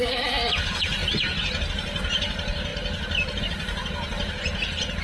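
A kitten gives one short, wavering meow in the first second, followed by a few faint, scattered bird chirps over near silence.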